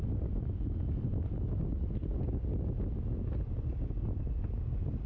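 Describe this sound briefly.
Steady wind rushing over the microphone of a Honda Gold Wing touring motorcycle riding at road speed on a wet road, a dense low rumble that drowns out the engine.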